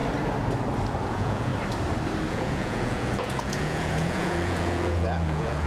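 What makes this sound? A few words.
traffic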